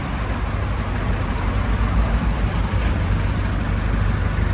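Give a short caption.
Road traffic: several cars pass one after another over a steady low engine hum.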